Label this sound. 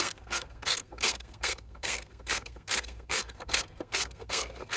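ratchet wrench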